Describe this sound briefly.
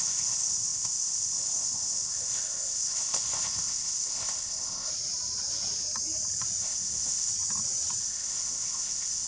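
Steady high-pitched insect chorus, continuous shrill trilling.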